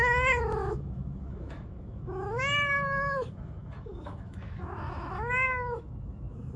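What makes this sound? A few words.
cat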